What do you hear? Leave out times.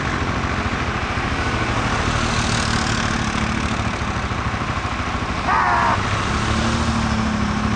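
ATV engines running steadily close by as the machines move through a water crossing.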